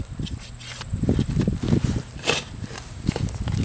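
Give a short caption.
Hand digging in loose soil: a digging fork driven into the ground under a boot and levered.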